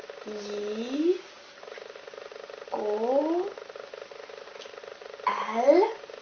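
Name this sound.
woman's voice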